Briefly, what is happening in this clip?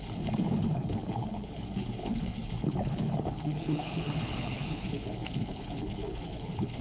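Underwater sound of a scuba diver breathing through a regulator: a steady low rumble of water on the camera housing.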